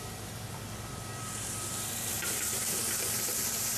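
Asparagus and onions sizzling in butter and olive oil in a pan on high heat, the sizzle growing louder partway through, with a few light clicks after the middle.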